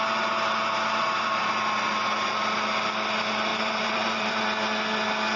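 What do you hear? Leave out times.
Countertop blender running at a steady speed, blending corn masa dough with water into a thin liquid: a constant motor whine over the churning of the mix.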